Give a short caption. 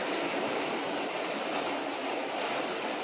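New York City subway F train running at speed through a tunnel, heard from inside the car: a steady, loud noise of wheels on rail and the car in motion.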